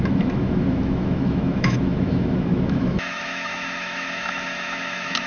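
A hand screwdriver working on an opened calculator, with a few faint clicks of metal tool on metal over a steady background hum. About three seconds in, a high, hissing whine with several steady tones takes over for about two seconds and then cuts off suddenly.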